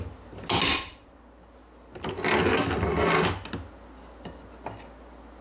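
Quick-release F-clamps on a tabletop vise being released. There is one sharp metallic clack about half a second in, then about a second and a half of sliding and rattling from the clamp bars and jaws, and two faint clicks after.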